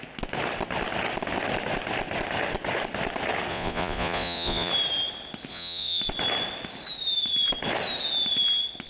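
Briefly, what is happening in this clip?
Consumer firework cake firing: a dense run of crackling bursts.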